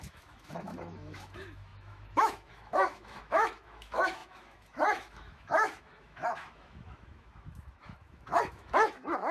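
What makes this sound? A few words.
dog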